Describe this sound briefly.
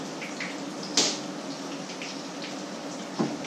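Patties frying in oil in a pan, sizzling steadily with many small crackles over a low steady hum.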